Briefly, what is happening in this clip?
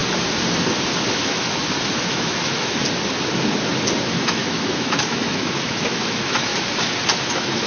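Steady rain hissing during a thunderstorm.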